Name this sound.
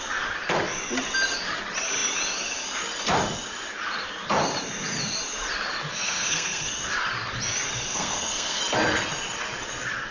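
RC car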